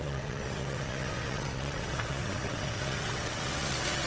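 Engine of a Weedoo aquatic weed-harvesting workboat running steadily while its front-end loader raises a bucket load of cut weeds, with a brief change in the engine note a little over one and a half seconds in.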